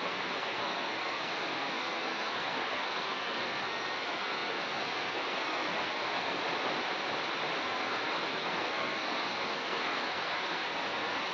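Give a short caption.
Steady rain falling on palms and trees.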